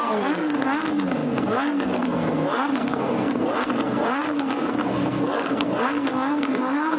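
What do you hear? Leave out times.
Lamborghini Huracán V10 and Ferrari 458 Italia V8 being revved hard while stationary.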